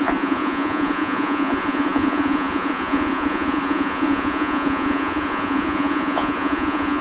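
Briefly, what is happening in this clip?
Steady hum of a running appliance, one low tone over a light hiss that never changes.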